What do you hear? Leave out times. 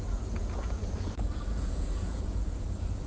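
Steady outdoor background noise: a low rumble with an even hiss, faint insect sound and a few small clicks.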